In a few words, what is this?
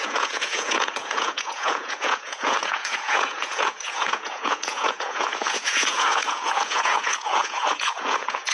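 ice chewing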